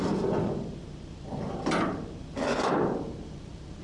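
The lid of a commercial dumpster being lifted and swung open: two noisy drags of the lid, then a sharper knock, the loudest sound, about three seconds in.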